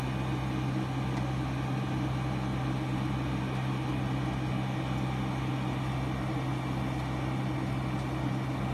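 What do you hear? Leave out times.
Cabin noise of a Boeing 757-200 in flight, heard from a window seat beside the wing and engine: the jet engines and rushing air make a steady drone with a deep hum and a few faint high tones, unchanging throughout.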